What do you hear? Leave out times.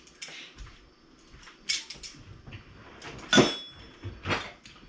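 Kitchen drawer being opened and shut, with metal utensils clinking, among scattered clicks and knocks of kitchen things being handled.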